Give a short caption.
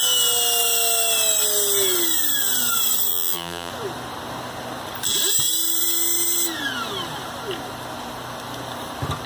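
A 2001 Ford alternator running as an electric motor on a brushless speed controller, with a high-speed whine and hiss. Its pitch falls as it slows.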